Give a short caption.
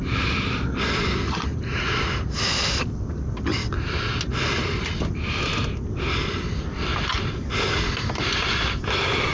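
A man breathing hard in short, rapid gasps, straining to hold down a large alligator.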